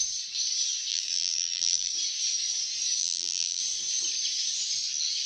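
Dense, steady high-pitched twittering of many edible-nest swiftlets in a swiftlet house, with a faint rustle of the phone being handled.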